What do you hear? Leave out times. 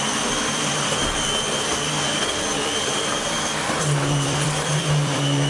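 Dyson DC15 upright vacuum cleaner running steadily: a high motor whine over the rush of air, with a lower hum that comes and goes.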